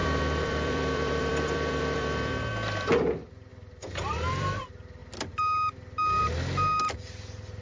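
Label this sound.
forklift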